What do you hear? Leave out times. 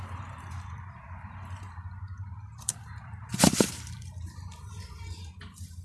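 Gloved hand digging and rummaging through loose potting soil in a plastic planter while harvesting potatoes: soft rustling and scraping with a few light clicks, over a low steady hum.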